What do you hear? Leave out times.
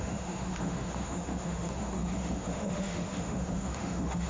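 Train of Norfolk & Western 475, a 4-8-0 steam locomotive, rolling along the track: a steady rumble with scattered sharp clicks of wheels and rail, and a light hiss of steam.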